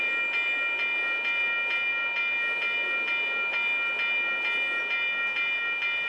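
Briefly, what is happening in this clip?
Long intermodal freight train rolling past at speed, its wheels clicking over the rails.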